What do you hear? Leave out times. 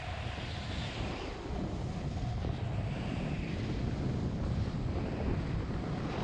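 Wind buffeting the microphone of a camera carried at speed down a snow slope, mixed with the hiss of sliding over groomed snow.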